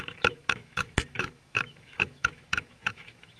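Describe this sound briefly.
Five-day-old chicks pecking at a GoPro camera, a rapid, irregular run of sharp taps right on the camera, with chicks peeping around it.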